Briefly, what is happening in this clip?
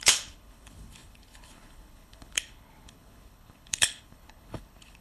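Stainless Smith & Wesson Model 625 .45 ACP revolver's action being worked by hand: sharp metal clicks of the hammer and cylinder.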